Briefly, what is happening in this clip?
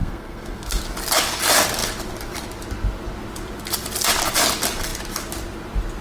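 A foil pack of 2014 Panini Prizm football trading cards is handled and opened.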